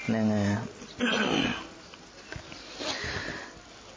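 A man's voice preaching in short bursts with pauses: a brief held syllable, then a sharp breathy sound just after a second in, and a faint breath near three seconds.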